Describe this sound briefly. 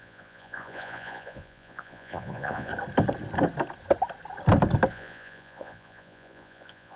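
Water slapping and gurgling against a fishing kayak's hull, under a steady faint high whine.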